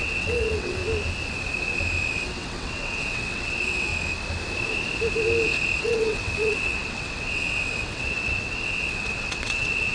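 Night insects, crickets or bush-crickets, trilling steadily at a high pitch in pulses of about a second each. Over them come two groups of three or four short, low calls from a distant animal, one near the start and one about four and a half to six and a half seconds in.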